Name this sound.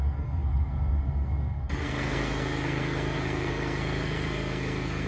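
sawmill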